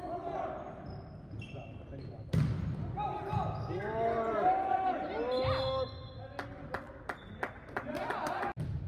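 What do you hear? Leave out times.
Volleyball rallies in an echoing gym: sharp slaps of the ball being struck by players.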